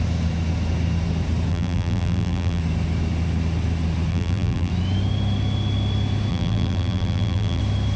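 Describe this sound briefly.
Skyranger Swift 2 microlight's engine and propeller running steadily, heard inside the cockpit.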